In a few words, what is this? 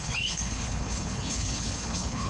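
animal calls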